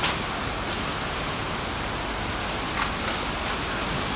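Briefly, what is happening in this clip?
Steady rush of water, with a few brief sharp ticks on top.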